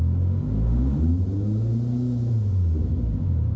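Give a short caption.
Turbocharged 2.0-litre four-cylinder engine of a 2022 Polaris RZR Pro R with a straight-through exhaust, idling just after starting.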